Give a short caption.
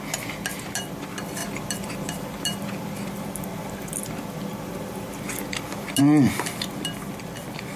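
Wooden chopsticks clicking and scraping against a ceramic rice bowl as food is picked up and eaten, in scattered light taps.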